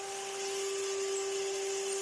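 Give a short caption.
Numatic Henry vacuum cleaner running, its motor giving a steady, even-pitched hum.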